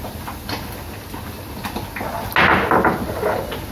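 Stone pestle knocking in a small stone mortar of crushed mint leaves: one sharp knock about two and a half seconds in, followed by a few lighter clicks.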